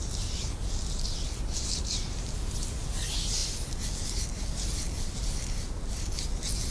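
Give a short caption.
Close-up ASMR hand sounds: palms rubbing and long manicured fingernails scratching in short, soft strokes.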